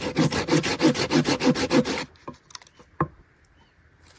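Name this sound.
hand saw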